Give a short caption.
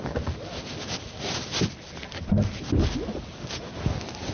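Phone handling noise: a sleeve rubbing over the microphone, with a few irregular low knocks and thumps.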